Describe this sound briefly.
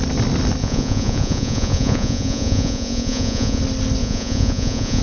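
Small multirotor drone's electric motors and propellers humming steadily, with wind rushing on the microphone.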